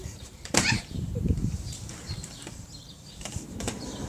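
Inline skate wheels and boots on patio tiles: a loud thump close to the microphone about a second in, then a short low rolling rumble and a few light clicks.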